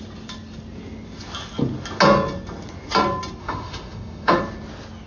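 Needle-nose pliers clicking and scraping against a steel mounting plate while fishing a wire out through a drilled hole: about five sharp metallic taps, each with a brief ring, the loudest a little over one and a half seconds in.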